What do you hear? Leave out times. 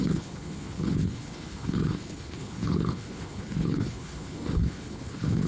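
Persian cat purring softly.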